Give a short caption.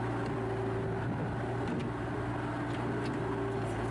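Bobcat T300 track skid steer's Kubota turbo diesel engine running steadily.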